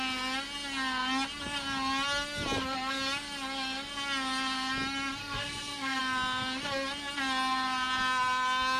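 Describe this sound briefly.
Handheld power tool running hard against wooden boat hull planking as it cuts into the plank seams.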